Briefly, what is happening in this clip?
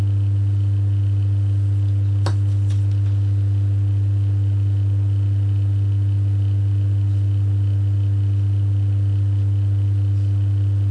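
Loud, steady electrical hum at a low pitch with fainter higher overtones, unchanging throughout.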